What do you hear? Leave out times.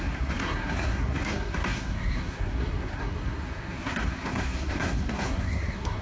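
Aluminum coal hopper cars of a freight train rolling past: a steady low rumble with wheels clicking over rail joints.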